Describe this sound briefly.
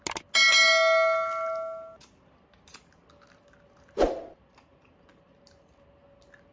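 Eating crispy pata (deep-fried pork knuckle): chewing and biting with scattered small crunches and mouth clicks over a faint steady hum.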